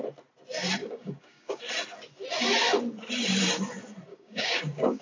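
Toy RC car's small electric motor and plastic gears whirring with a rasping buzz, in about six short bursts that stop and start as the throttle is pressed and released.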